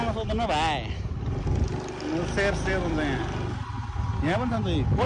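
Men's voices talking and calling out over the steady running of a motorcycle engine, with rushing wind noise from riding.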